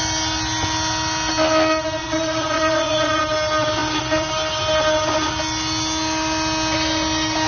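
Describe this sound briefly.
Small cordless handheld rotary tool running at a steady high speed with a high whine, its bit grinding away at the edge of a plastic console trim panel.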